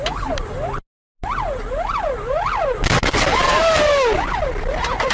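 A siren wailing in fast up-and-down sweeps, about two a second, cut off briefly by a short silence about a second in. In the second half a burst of rushing noise and clattering clicks rises over the siren.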